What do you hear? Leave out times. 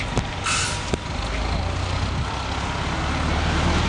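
City street traffic.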